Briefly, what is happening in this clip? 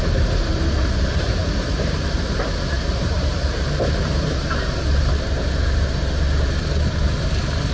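On-board sound of a Scania N94UD double-decker bus with East Lancs OmniDekka body on the move: a steady low rumble of the diesel engine and road noise.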